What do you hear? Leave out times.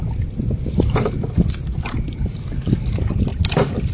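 Water splashing and dripping as a hand scoop net is dipped and lifted beside a small boat, with short irregular splashes over a low wind rumble on the microphone.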